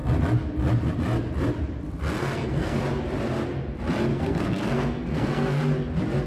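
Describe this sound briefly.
Monster truck's supercharged engine revving hard over and over as the truck wheelies and jumps, its pitch and loudness rising and falling with each burst of throttle.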